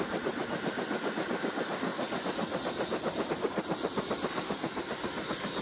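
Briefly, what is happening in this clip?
Small helicopter running on the ground with rotors turning: a steady engine hiss and whine.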